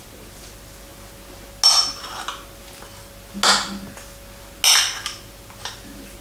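A metal spoon clinks sharply against a small bowl three times, each strike ringing briefly, while bakso meatball paste is scooped and shaped.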